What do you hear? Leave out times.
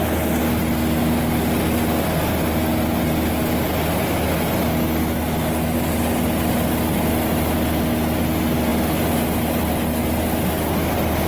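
Light aircraft's engine and propeller running steadily at cruise, heard from inside the cabin: a continuous hum over a broad rush of noise.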